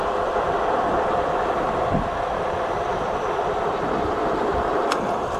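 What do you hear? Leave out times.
Juiced Scrambler electric bike being ridden.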